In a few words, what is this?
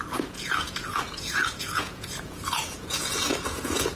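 ice chewing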